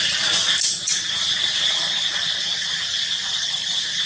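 A steady, high-pitched chorus of insects droning without a break. Two sharp clicks come close together about half a second in.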